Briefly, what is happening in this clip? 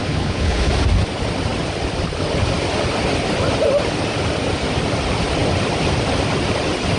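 Waterfall rushing steadily.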